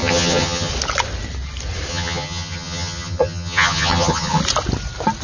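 Water trickling and splashing lightly, with a few small knocks and splashes in the second half.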